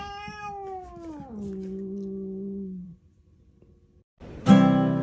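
A pet's long drawn-out howl that falls in pitch, holds low, and stops about three seconds in. After a second of silence, an acoustic guitar starts strumming near the end.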